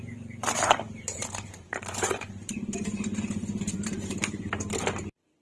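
Metal tongs clacking against a steel wok, and cooked crabs and shrimp dropping into a plastic bowl in a run of sharp clatters, over a steady low hum. Everything cuts off suddenly near the end.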